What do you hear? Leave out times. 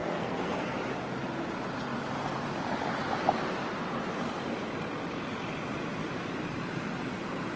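City road traffic.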